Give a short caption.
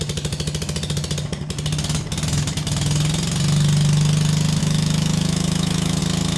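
Single-cylinder Briggs & Stratton small engine with a see-through glass head, running hard under load from a homemade disc-brake dynamometer during a horsepower run.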